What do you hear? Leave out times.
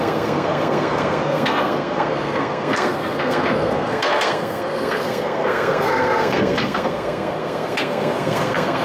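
Shop fan running steadily, with scattered clicks and knocks from hands working at a pickup truck's rear fender and its fittings.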